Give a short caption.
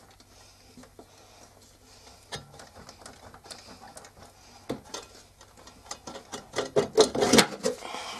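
The magnetic rotor of an LG direct-drive washing machine motor being worked loose and pulled off its shaft by hand: faint scattered clicks.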